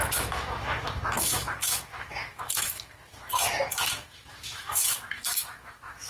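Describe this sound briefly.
Snakehead fish being scraped against a curved cutting blade to clean them.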